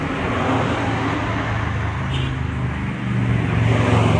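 Low, steady hum of a motor vehicle engine, getting a little louder near the end.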